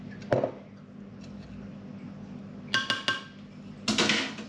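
Metal spoon and glass measuring jug clinking: a single dull knock about half a second in, then several quick ringing clinks around three seconds in, followed by a short scraping rustle near the end.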